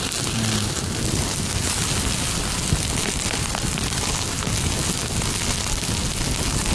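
Open wood fire crackling: a steady hiss with scattered sharp pops and snaps, busiest near the middle, as oil-basted meat roasts in it.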